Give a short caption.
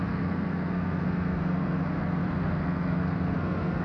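Paramotor engine and propeller running at a steady throttle in flight, one unchanging pitch.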